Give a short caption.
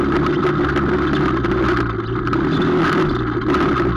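250 quad ATV engine heard close up from an onboard camera while being ridden, loud and continuous, its pitch rising and falling over and over as the throttle is opened and eased.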